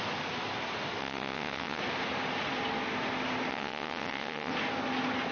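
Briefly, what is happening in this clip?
A John Deere S680 combine harvesting corn, with a John Deere 8310R tractor running alongside, makes a steady rushing machinery noise that grows louder as they come closer.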